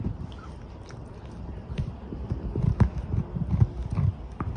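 Small dog gnawing a piece of wood, its teeth crunching and clicking on the wood in an irregular run. It is sparse at first and grows denser and louder about two seconds in, with a few sharp cracks.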